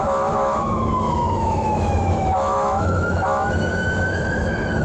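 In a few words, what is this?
siren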